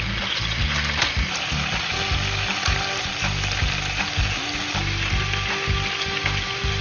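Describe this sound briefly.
Banana halves sizzling as they fry in bubbling butter in a nonstick frying pan, with scattered ticks and scrapes of a spatula turning them.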